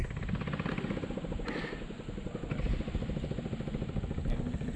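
A small engine running steadily in the background, a fast even low pulsing, with a sharp click at the start and a few faint clicks.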